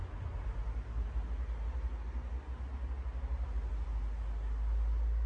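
Air from a running Casablanca Spirit Of Saturn ceiling fan buffeting the microphone: an uneven low rumble that swells near the end, over a steady rush of moving air.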